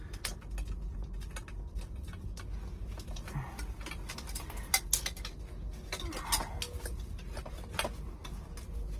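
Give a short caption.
Irregular metallic clinks and taps of copper pipe, fittings and hand tools being handled during a copper water-line repair.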